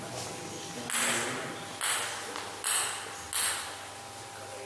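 Table tennis ball bouncing with four sharp, light clicks, a little closer together each time, each followed by a short echo in the hall.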